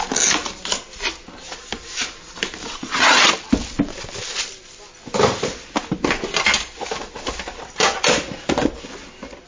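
Plastic shrink wrap crinkling and tearing in irregular bursts as it is peeled off a trading-card box and its metal tin. A couple of sharper, louder handling knocks come near the end.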